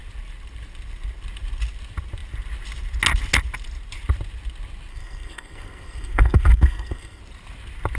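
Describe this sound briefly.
Mountain bike ridden fast along a bumpy forest dirt trail: a steady low rumble of wind and tyres on the ground, with irregular sharp knocks and rattles as the bike hits bumps.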